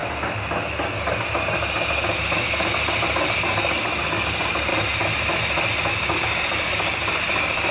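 Metal lathe boring out the bore of an iron sleeve for a motorcycle wheel hub to bearing size. The tool cuts steadily with a high-pitched whine over the machine's running hum.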